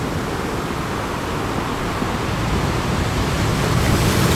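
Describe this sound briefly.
Small sea waves breaking and washing onto a beach.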